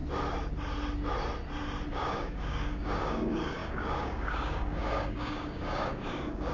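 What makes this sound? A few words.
breathing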